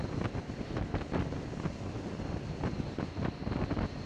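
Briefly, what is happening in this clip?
Wind buffeting the microphone of a camera on a moving motorcycle, with the motorcycle's engine running steadily underneath.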